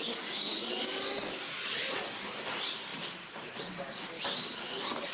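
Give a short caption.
R/C monster trucks racing across a concrete floor.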